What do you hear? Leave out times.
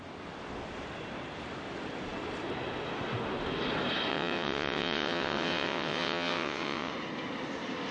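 Boeing 777-300 airliner on final approach with its landing gear down.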